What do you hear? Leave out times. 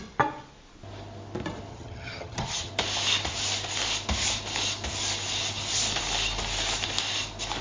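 A single-bevel Japanese kitchen knife stroked back and forth across a folded stack of newspaper to strip off the burr after whetstone sharpening.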